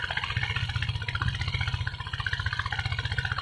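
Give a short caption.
Engine of a walk-behind hand tractor running steadily while it tills the field, with a fast, even chug.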